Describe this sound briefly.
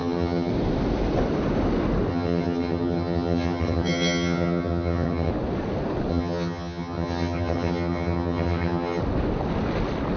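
Strong wind buffeting the microphone over surf breaking and washing up a shallow sand beach.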